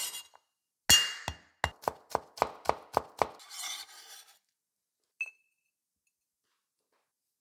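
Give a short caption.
Knife chopping onion on a wooden cutting board.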